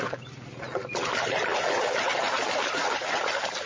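Hands washing plastic toy cars in a plastic tub of water: a few soft rubs and clicks at first, then from about a second in, continuous splashing and sloshing as the toys are scrubbed.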